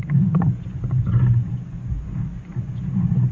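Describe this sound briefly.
Water lapping and slapping against the hull of a Trak folding kayak, picked up by a deck-mounted camera as a low, uneven rumble with irregular knocks.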